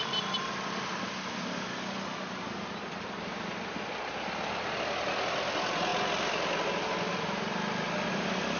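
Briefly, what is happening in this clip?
Container truck (tractor unit pulling a loaded 40-ft box trailer) running past at low speed and pulling away.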